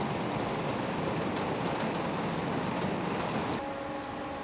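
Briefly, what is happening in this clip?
Water churning and rushing against a large ship's hull, stirred by its bow thruster, as a steady, even wash.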